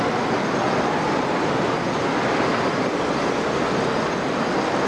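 Tram running along street track: a steady, even rolling noise with no distinct knocks or squeals.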